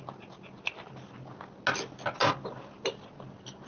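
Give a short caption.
Handling noise as a leather-and-fabric bag is moved and folded: faint rustles and scattered clicks.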